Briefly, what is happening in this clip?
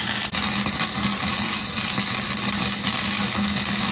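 Arc welder crackling and hissing steadily as a steel bumper bracket is welded onto the car's frame.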